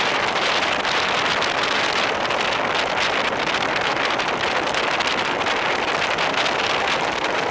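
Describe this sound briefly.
Wind noise from the rush of air over a camera microphone on a road bike descending at speed.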